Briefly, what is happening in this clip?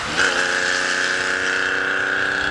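Classic Porsche 911's air-cooled flat-six accelerating away.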